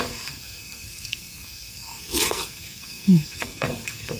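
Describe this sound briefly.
Mostly quiet, with scattered soft clicks and taps from a wooden spoon in a disposable bowl and quiet eating sounds.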